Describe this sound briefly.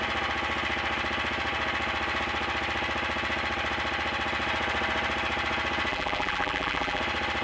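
A small engine running steadily with a fast, even chugging.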